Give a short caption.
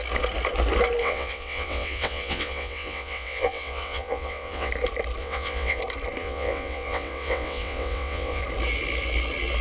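Mountain bike ridden fast over a dirt singletrack, heard from a GoPro on the handlebar: steady wind and rolling rumble with frequent clicks and knocks as the bike rattles over bumps.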